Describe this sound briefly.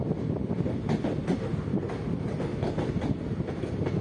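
A train running along the track.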